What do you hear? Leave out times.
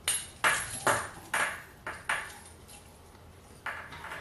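Light metallic ticks and taps from fly-tying tools at the vise as thread is wrapped to tie down a dubbing loop.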